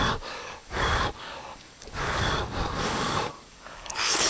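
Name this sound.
noodle slurping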